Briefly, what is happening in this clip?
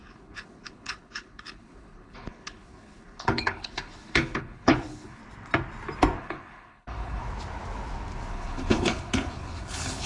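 Sharp metal clicks and knocks from hands turning a bolt on the steel lever of a homemade weighing scale.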